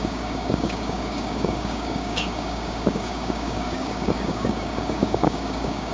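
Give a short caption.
Scissors snipping and a plastic courier mailer bag crinkling and tearing as it is cut open and unwrapped by hand. Small rustles and clicks come throughout.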